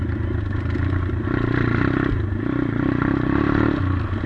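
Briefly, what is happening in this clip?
140cc Atomic pit bike's single-cylinder four-stroke engine, heard close from the handlebar camera, revving up and easing off in repeated pulls as the bike is ridden over dirt, with short dips each time the throttle closes.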